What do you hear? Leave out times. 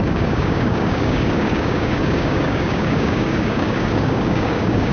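Wind rushing over the microphone on a moving motorcycle, over the steady running of the Tufan Istiqlal 250's engine.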